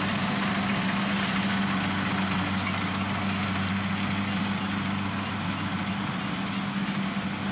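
Kubota combine harvester's diesel engine running steadily at working speed while cutting and threshing rice, a constant low hum that eases a little in the second half.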